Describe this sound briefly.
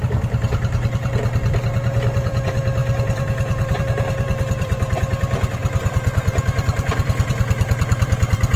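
Two-wheel hand tractor's single-cylinder diesel engine running steadily with a fast, even beat as it pulls through paddy mud.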